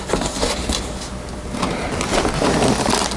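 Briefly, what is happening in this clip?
Cardboard shipping box being handled: flaps rustling and scraping, with scattered light knocks and crinkles, as the box is opened and turned upside down to slide the unit out.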